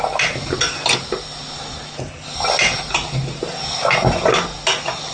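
Hand pump of a Tilley X-246-B paraffin pressure lantern being worked gently, with a scattering of small metallic clicks and knocks at uneven spacing as the plunger moves. The fuel tank is being pressurised with the valve already open, to light the burner Bunsen-style.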